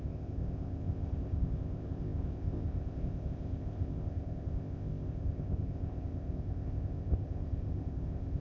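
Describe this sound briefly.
Tipper truck's diesel engine and tyre noise as it cruises steadily along an open road: a constant low rumble with no gear changes or revving.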